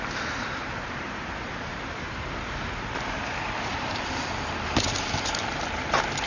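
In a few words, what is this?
wind noise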